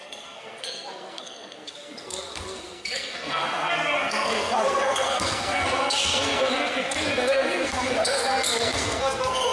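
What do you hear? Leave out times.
A basketball being dribbled and bounced on a hardwood court amid players' shouts and crowd voices, echoing in a large sports hall.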